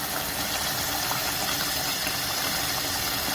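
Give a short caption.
Beef curry bubbling at a steady simmer in a metal pot: a steady hiss with fine crackling pops.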